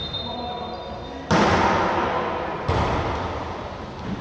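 A referee's whistle trailing off, then a volleyball struck hard about one and a half seconds in and hit again a little over a second later, both impacts echoing in a large gym hall.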